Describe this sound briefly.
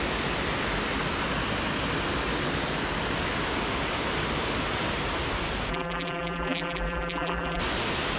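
Water pouring over a long, low weir at the lake's outlet and rushing into the channel below: a steady, even rush with no change throughout.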